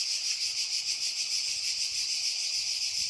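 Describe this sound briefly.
Chorus of cicadas singing steadily.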